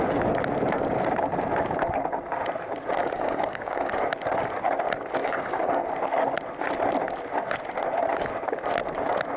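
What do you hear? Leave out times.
Mountain bike descending a rough dirt trail: continuous tyre rumble over dirt and loose stones, with frequent sharp clicks and rattles from the bike over the bumps.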